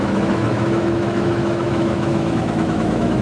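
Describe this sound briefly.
City street traffic.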